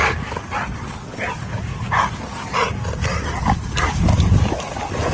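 XL American Bully dogs giving short barks and yips, about one every half second, while they wrestle and chase in play, with a low rumble underneath.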